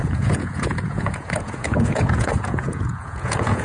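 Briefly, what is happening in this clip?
Handling noise as a shot duck is hauled out of the water and laid on a small boat's deck.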